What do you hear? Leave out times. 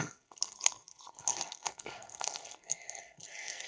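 Crunchy slushy slime being squeezed and worked by hand, crackling and crunching.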